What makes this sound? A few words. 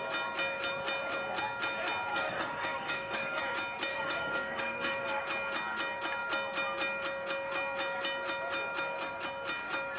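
crossing bell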